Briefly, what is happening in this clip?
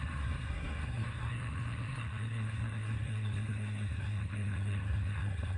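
Vehicle engine running steadily under way.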